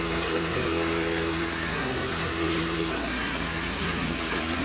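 A steady electrical hum made of several held tones over a low rumble and a light hiss.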